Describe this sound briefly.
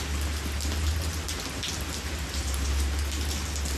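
Steady rain falling on a wet concrete patio and into a puddle, an even hiss with frequent close, sharp drop hits.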